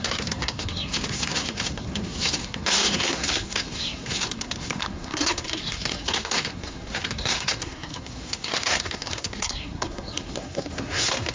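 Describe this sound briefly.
Plastic parts of a Canon copier being handled and pulled by hand: irregular clicks, snaps and rattles of the cartridge and its housing, over a faint steady low hum.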